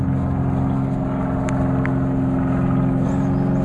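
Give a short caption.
A motor engine running steadily with a low, even hum that slowly grows louder, with a few faint clicks over it.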